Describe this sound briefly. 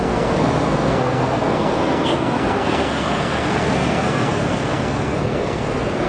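Jet engines of an Airbus A330 running loud and steady as it moves along the runway before take-off, with a low hum under the roar.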